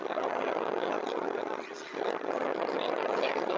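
Indistinct shouting and calling from rugby league players and spectators out on the pitch, with no clear words, going on throughout and with a few higher calls near the end.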